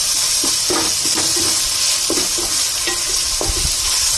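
Sliced onions and tomatoes sizzling in ghee and oil in a metal pot, stirred with a wooden spatula that scrapes and knocks against the pot now and then.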